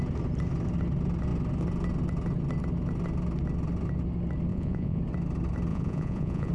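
Steady road and engine rumble heard from inside a moving vehicle cruising on a highway, with a faint regular ticking a little over two times a second.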